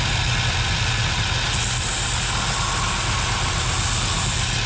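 Bench belt sander running steadily while the edge of a plywood panel is pressed against the belt to sand a curve into it; a higher hiss joins the motor hum from about two seconds in until near the end.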